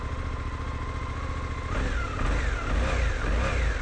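Suzuki V-Strom 800 DE's 776 cc parallel-twin engine idling steadily in neutral, then revved with three quick throttle blips from about two seconds in before settling back to idle.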